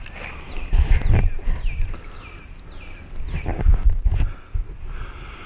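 Low bumps and rumbles of handling the rod and landing net close to the camera, twice in loud spells, over a faint steady stream wash, with several short high notes sliding downward from a bird calling.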